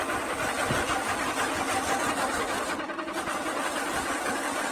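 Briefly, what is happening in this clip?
Wood lathe running while a hand-held turning tool cuts a spinning coconut palm log: a steady scraping hiss of shavings over the hum of the lathe's motor. The scraping dips briefly a few times.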